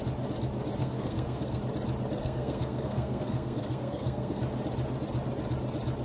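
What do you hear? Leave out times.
Diesel locomotive engine idling with a loud, steady low drone.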